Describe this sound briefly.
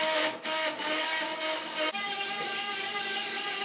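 Angled oscillating bone saw on the Stryker Mako robotic arm running with a steady whine of several notes.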